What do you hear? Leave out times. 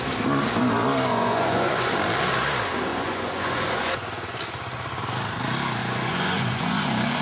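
Off-road motorcycles revving hard on a steep dirt climb, the engine pitch rising and falling again and again as the riders work the throttle.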